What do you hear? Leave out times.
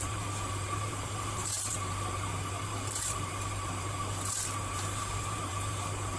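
Washed rice being poured, a portion at a time, into a pot of boiling pulao water.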